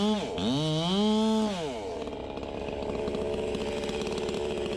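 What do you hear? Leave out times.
Chainsaw at full throttle, its pitch falling toward idle and climbing back up again and again as the throttle is let off and squeezed. Before and after it there is steadier machine running.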